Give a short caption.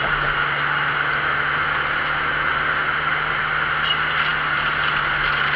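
A motor vehicle driving.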